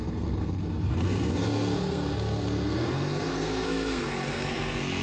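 Mud drag pickup's engine launching at full throttle: it runs steadily at the line, its revs climb sharply about a second in, then the pitch sweeps down and fades as the truck pulls away down the mud pit.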